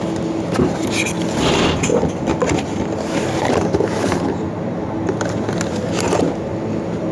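Cardboard boxes of tea glasses being handled: scattered scrapes, rustles and knocks of the packaging, with a sharp knock about three and a half seconds in, over a steady low hum.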